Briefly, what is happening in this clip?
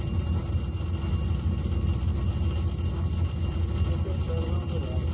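Diesel-electric locomotive heard from inside its cab as the train runs: a steady, loud low engine drone with rolling track noise.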